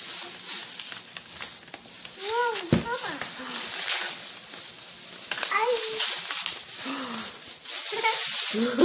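Thin plastic bag rustling and crinkling as a small child rummages in it. The child's short voice sounds come in a few times, about two and a half seconds in, about five and a half seconds in and near the end.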